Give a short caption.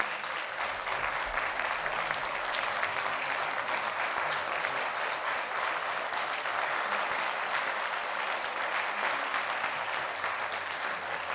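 Audience applauding after a speech: a long, steady round of clapping from many hands, louder than the talk before it.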